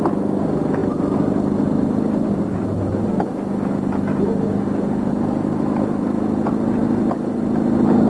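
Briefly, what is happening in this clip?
A vehicle engine running with a steady low hum, heard from inside the vehicle.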